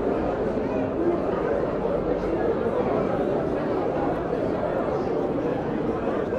bus terminal, Wrocław - emergency alarm
sudden alarm and building evacuation at Wroclaw bus terminal, back to normal after a few minutes, without notice
(Sony PCM D50)